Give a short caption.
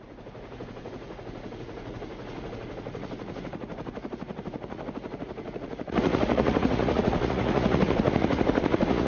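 Helicopter rotor chopping in a fast, even pulse over a steady engine hum and a thin high whine.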